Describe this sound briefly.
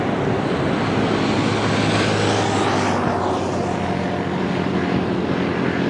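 Boeing 737-700's twin CFM56-7B turbofan engines at takeoff thrust: a loud, steady jet roar as the airliner rolls down the runway and climbs away.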